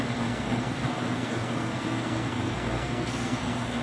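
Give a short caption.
Flexographic printing machine for OPP film running steadily: a constant mechanical rumble and hum from its rollers and drive, with a steady high whine above it.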